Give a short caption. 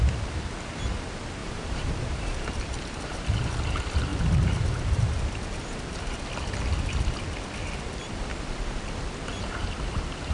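Stand-up paddleboard paddle dipping and pulling through calm water, a few strokes with splashing and water trickling off the blade, over a low, uneven rumble.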